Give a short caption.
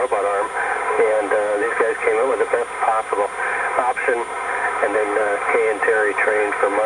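Speech heard through a narrow, radio-like voice channel, with a thin steady high-pitched tone underneath.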